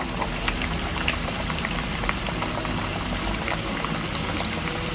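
Pieces of green plantain deep-frying in hot oil in a pan: a steady sizzle full of small crackles and pops, after a short louder burst right at the start. This is the first fry of patacones, which cooks the plantain through before it is flattened.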